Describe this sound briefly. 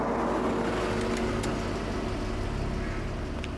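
A van's engine as it drives up and pulls to a stop.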